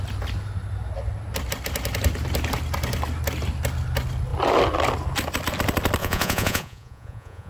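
Paintball markers firing in rapid strings of about ten shots a second: a fainter string about one and a half seconds in, then a loud, close string from about five and a half seconds that stops suddenly near seven seconds. A short rush of noise comes just before the loud string.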